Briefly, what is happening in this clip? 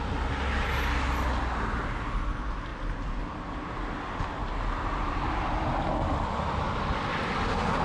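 Street traffic heard from a bicycle: vehicles passing.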